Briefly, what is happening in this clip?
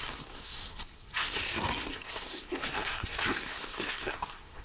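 A hooked fish thrashing and splashing at the surface beside a kayak, in irregular bursts of splashing.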